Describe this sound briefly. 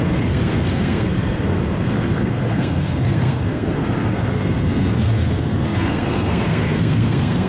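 Double-stack intermodal well cars rolling past: a steady rumble of steel wheels on rail. A thin, high wheel squeal comes and goes over it.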